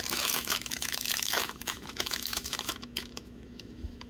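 A foil trading-card pack wrapper being torn open and crinkled in the hands: dense crinkling for about the first two seconds, thinning to a few scattered ticks as the wrapper is peeled away.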